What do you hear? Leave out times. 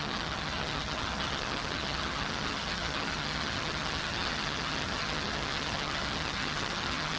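Steady rush of falling water from Shiraito Falls, a 20 m waterfall where a main plunge and many thin curtains of spring water seeping out of the cliff pour down together.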